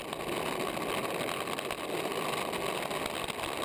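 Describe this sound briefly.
Longboard wheels rolling over asphalt, picked up by a camera mounted on the board's nose: a steady, unbroken road noise.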